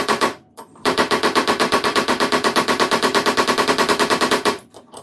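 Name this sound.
hammering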